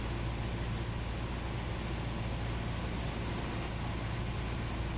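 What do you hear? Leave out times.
A Cessna 172R's four-cylinder Lycoming engine and propeller drone steadily, heard inside the cabin.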